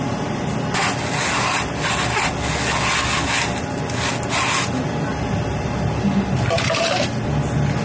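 Drink-topping handling noises: a metal spoon scraping and sprinkling cookie crumbs onto whipped cream, heard as short scratchy rustles over a steady low hum.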